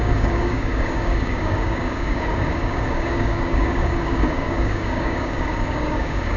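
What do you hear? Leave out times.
Off-road 4x4 driving slowly along a rough forest track: its engine running with a steady, loud drone of engine and road noise.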